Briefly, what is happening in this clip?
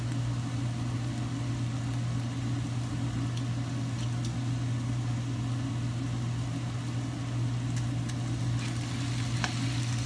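Beef pieces frying and sizzling in a pan, over a steady low hum.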